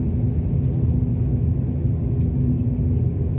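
Turboprop airliner's engines and propellers droning steadily, a low rumble with a constant hum, heard inside the passenger cabin as the plane taxis.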